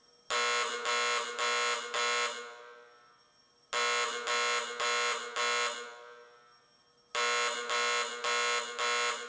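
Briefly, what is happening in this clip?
Original fire alarm of a 1929 school sounding in a coded pattern.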